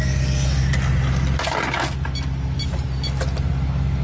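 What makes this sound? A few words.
RC airplane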